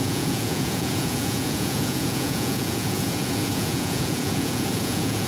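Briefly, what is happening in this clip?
Steady, even industrial roar of a hot steel tube rolling mill's machinery running, with no distinct knocks or bangs and a faint thin high whine above it.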